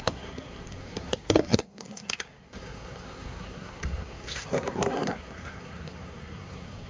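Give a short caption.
A car's engine running at low speed while its tyre rolls over and crushes objects on paving stones, with a series of short sharp cracks and pops.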